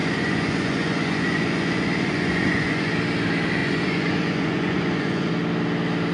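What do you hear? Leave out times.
A steady motor hum at an even pitch, with a hiss over it.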